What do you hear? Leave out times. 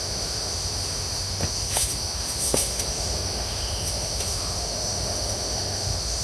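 Insects, crickets or similar, keep up a steady high-pitched drone over a low rumble. Faint chirps come and go, and there are a few sharp clicks.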